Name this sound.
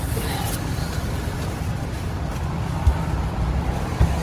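cordless drill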